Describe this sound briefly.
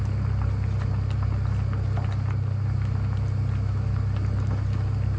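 A pot of vegetables simmering in broth under a steady low hum, with faint scattered taps and scrapes as a slotted spoon pushes greens into the enamelled cast-iron pot.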